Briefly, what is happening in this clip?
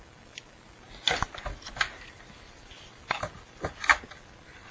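Plastic milk crate knocking and scraping on the floor as dogs work at it to get bones out from under it, in three bunches of sharp clatters.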